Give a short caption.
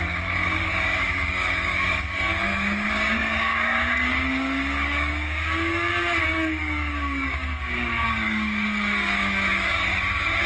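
Motorcycle engine heard from onboard at track speed, its pitch rising and falling as the rider accelerates and slows through corners. Heavy wind rumble on the microphone runs underneath.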